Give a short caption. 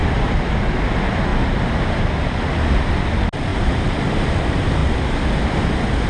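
Loud, steady rushing roar of a large waterfall pouring down a rock gorge.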